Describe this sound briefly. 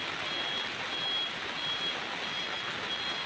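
Reversing alarm of a Mitsubishi Fuso truck beeping in a long train of short, high beeps as the loaded truck backs down a slope where it has lost grip on the wet road. Under it, the truck's engine runs and steady rain hisses.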